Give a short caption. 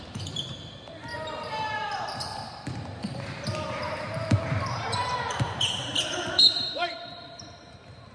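A basketball bouncing on a hardwood gym court during play, with many sharp knocks amid indistinct players' and onlookers' voices, all echoing in the large hall.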